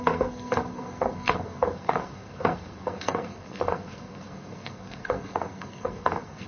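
Wooden chopsticks stirring noodles in a pan of simmering soy-milk soup: irregular soft clicks, taps and wet pops, bunched near the start and again after the middle, with a quieter gap between.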